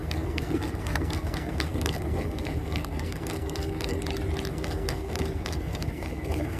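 Fishing reel being wound in to retrieve a lure, a fast run of small mechanical clicks over a low steady rumble.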